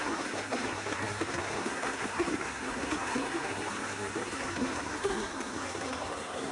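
Shallow creek water running and trickling over a flat slate and stone bed, a steady even rush without breaks.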